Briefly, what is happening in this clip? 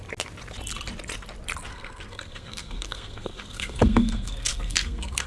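Close-up eating sounds: biting and chewing fried samosas and raw green chillies, with many short, crisp crunches. There are a few dull low thumps.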